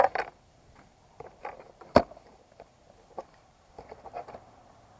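Scattered clicks, knocks and rustles of someone handling a GPS unit, with one sharp click about two seconds in.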